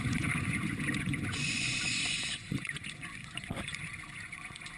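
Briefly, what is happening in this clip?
Scuba diver breathing through a regulator underwater.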